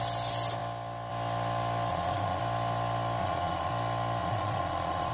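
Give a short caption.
Electric air compressor running steadily while a lawn tractor tire's new inner tube is inflated through its valve stem.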